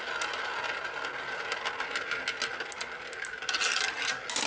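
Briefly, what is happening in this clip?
Glass marbles rolling and spinning around plastic marble-run funnels and chutes.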